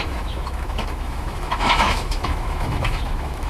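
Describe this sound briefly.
A dove cooing in the background over a steady low rumble.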